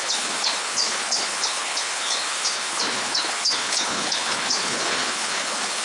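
A small songbird singing a run of short, high, downward-slurred notes, about three a second, which stop about four and a half seconds in, over a faint steady outdoor hiss. A single sharp click about three and a half seconds in.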